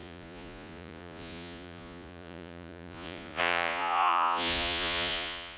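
Loaded Olympic barbell with bumper plates dropped onto the gym floor after a lift: a heavy thud near the end, followed by about a second of clatter from the bar and plates. A sudden burst of noise begins just under a second before the thud.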